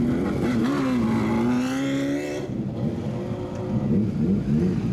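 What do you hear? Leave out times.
Several motorcycles with aftermarket exhausts running close by, their engines revving as the bikes pull away one after another.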